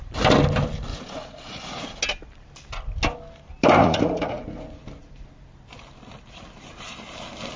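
Two loud crashing knocks about three and a half seconds apart, each trailing off over about a second, with a few lighter knocks between them.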